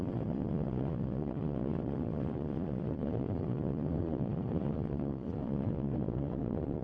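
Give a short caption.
Steady wind rush buffeting the microphone on a moving motor scooter, with the scooter's running and road noise blended underneath.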